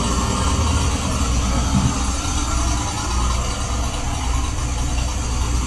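Steady low hum and rush of ventilation air-handling fans inside a steel ship's compartment.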